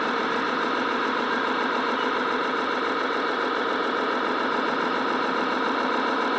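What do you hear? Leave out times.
Radio-controlled model truck running, heard from on board: a steady, unchanging engine-like drone.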